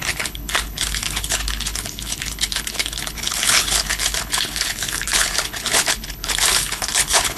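Foil trading-card pack wrapper crinkling and tearing as it is handled and opened: a faint, quick run of crackles and rustles.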